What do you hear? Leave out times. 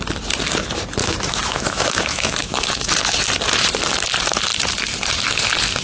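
Paper wrapping crinkling and rustling as it is handled.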